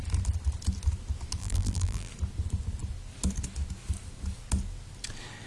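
Typing on a computer keyboard: a quick run of keystrokes, thinning out later, with two louder single key presses.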